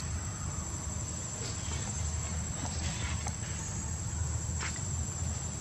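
Insects droning in one steady high note over a low steady rumble, with a few faint clicks and a brief rustle about two and a half seconds in.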